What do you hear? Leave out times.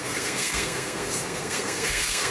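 Rustling of a blue disposable non-woven surgical gown as it is shaken open and pulled on.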